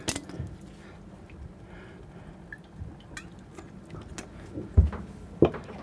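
Scattered light clicks and knocks of a jar and bottle being handled and set down on a galley counter, the loudest a single thump about five seconds in.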